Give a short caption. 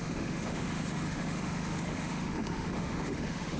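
Motor vehicle engine running steadily while moving along a rough dirt track.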